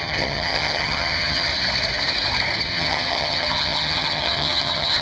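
A loud, steady rushing noise with no clear pitch.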